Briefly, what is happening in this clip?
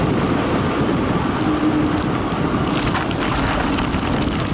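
Wind rushing over the microphone and tyre noise from a Carraro Big 827 mountain bike descending a concrete road at speed, steady throughout, with occasional light clicks and rattles.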